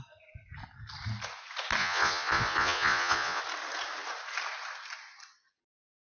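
A room of people applauding, with six loud, sharp claps from one person about three a second standing out over the rest. The applause dies away after about five seconds.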